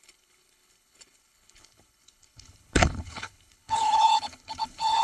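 Speargun fired underwater: one sharp, loud thunk about two and a half seconds in. Near the end a high whine with many overtones starts, coming in short spurts.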